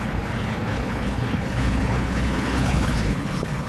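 Steady low rumble of a car driving, heard from inside the cabin, with faint voices over it. A sharp click comes at the very end.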